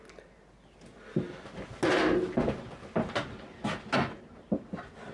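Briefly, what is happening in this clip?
A wooden cabinet section being worked loose and lifted out: irregular knocks, bumps and scrapes of wood.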